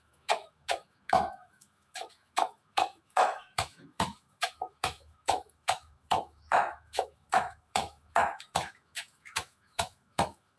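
Pestle pounding small freshwater crabs in a bowl to mash them: sharp knocks about three times a second, each with a short ring of the bowl.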